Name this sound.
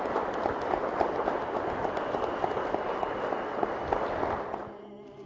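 applause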